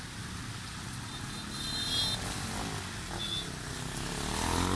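Motorcycle and car engines running as the vehicles drive slowly through floodwater on a road. One engine gets louder near the end as it passes close.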